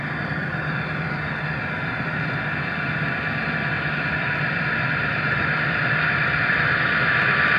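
Model Amtrak F40PH diesel locomotive and its train running along the track, a steady drone that grows gradually louder as it comes toward the listener.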